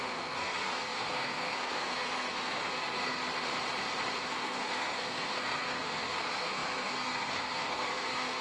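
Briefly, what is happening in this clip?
Four-wheel-drive engine idling steadily, under a dense, unchanging hiss.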